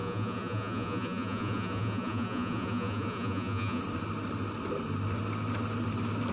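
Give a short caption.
Sumitomo hydraulic excavator's diesel engine running steadily under load while it digs and swings, a constant drone.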